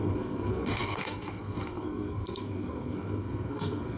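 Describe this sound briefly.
Metal spoon scooping powdered cereal drink from a foil bag into a glass.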